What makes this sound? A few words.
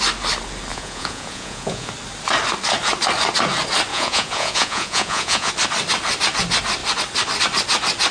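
origami bird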